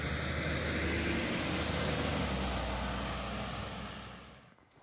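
Fire engine driving past on a wet, slushy road: its engine and tyre noise swell as it passes close, then fade away from about four seconds in as it pulls off down the street. No siren.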